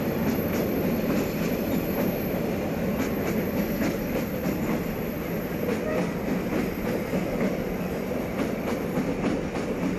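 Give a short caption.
Coaches of the SE6 express passenger train rolling past on a curve: a steady rumble of steel wheels on the rails with the clickety-clack of rail joints.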